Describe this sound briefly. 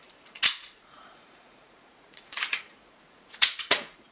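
Home-built Lego gun with a rotating barrel wheel firing.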